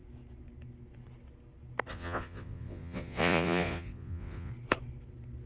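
Small handling noises: a few sharp clicks and a short scraping rustle in the middle, over a steady low hum.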